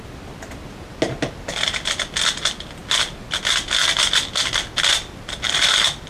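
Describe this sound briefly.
3x3 speed cube turned rapidly during a timed solve.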